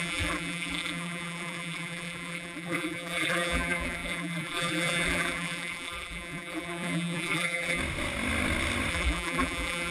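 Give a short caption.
Motocross dirt bike engine heard from a camera mounted on the bike, revving up and down over and over as the throttle opens and closes around the track's turns and straights. A constant rushing noise runs underneath.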